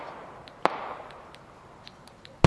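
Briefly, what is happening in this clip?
Aerial firework shells bursting.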